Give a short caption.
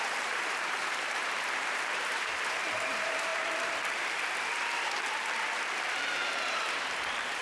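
Audience applauding steadily in an auditorium.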